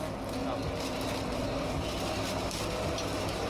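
Thin plastic bag crinkling as gloved hands work raw pork ribs inside it, with a few sharp crackles about two seconds in, over a steady low background rumble.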